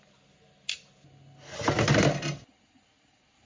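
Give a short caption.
Kitchen handling: a series of light clicks and taps as salmon pieces go into an air fryer basket.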